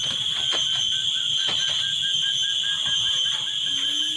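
Steady high-pitched drone of forest insects, with a second insect or frog calling in quick even pulses, about six a second, from about a second in. A few sharp clicks sound in the first two seconds.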